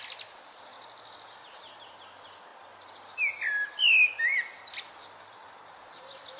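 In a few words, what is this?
songbird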